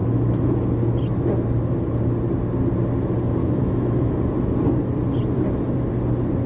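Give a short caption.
Car interior noise while driving at steady highway speed: a steady engine hum and road noise, heard inside the cabin.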